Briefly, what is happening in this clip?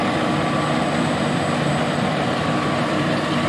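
John Deere S780 combine harvesting soybeans: a steady drone from the engine and threshing machinery.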